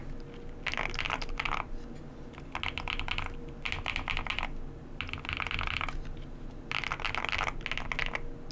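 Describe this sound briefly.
Typing on a Wind Studio Wind X98 mechanical keyboard with lubed (Krytox 105 + 205) and filmed JWK Hoshizora linear switches. The switches are described as having fairly noticeable contact-leaf noise.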